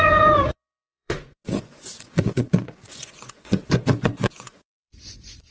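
A cat's meow, one held call just under a second long. After a short pause comes a run of soft knocks and squishes as a fork is pressed into a raw chicken breast on a wooden board, then a faint crackle near the end.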